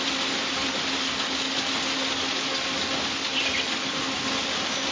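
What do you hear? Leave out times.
Industrial shredder running, its rotary cutters tearing through a hopper load of scrap sheet metal and panels, with a steady motor hum under the noise of the metal being torn and rattled.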